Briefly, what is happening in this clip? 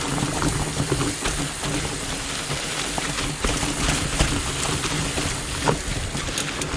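Trek Farley 5 fat bike riding over a dirt trail: a steady rumble of fat tyres on the ground, with frequent clicks and rattles from the bike as it goes over bumps.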